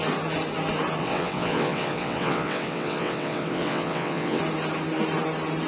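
3302H two-colour sheet-fed offset printing press running at speed, a steady mechanical whir with a constant low hum and a high hiss as its cylinders turn and sheets feed through.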